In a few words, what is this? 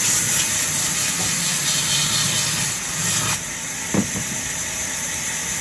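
band saw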